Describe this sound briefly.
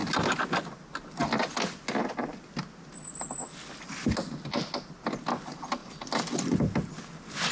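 A hooked brook trout splashing at the surface beside a canoe: a run of irregular sharp splashes and knocks.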